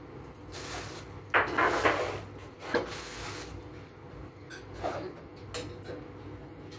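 Dishes and chopsticks being handled as food is served into bowls: a run of scraping and rubbing sounds between about a half and three and a half seconds in, then a few light clicks of chopsticks against bowls.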